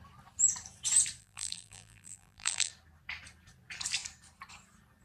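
Dry leaves crackling and rustling under moving macaques: a string of short, crisp crackles, roughly two a second, starting about half a second in.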